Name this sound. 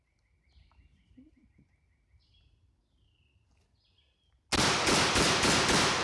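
shotgun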